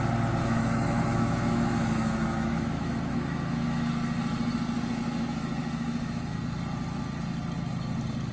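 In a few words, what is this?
lawn mower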